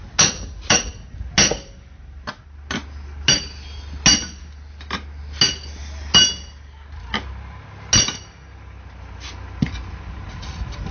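Hammer blows on a steel tyre lever wedged against the bead of a tempo (auto-rickshaw) tyre on its steel rim, breaking the bead loose. About a dozen sharp, ringing metallic clanks come irregularly, every half second to a second. The heavy blows stop about eight and a half seconds in, followed by a few fainter knocks.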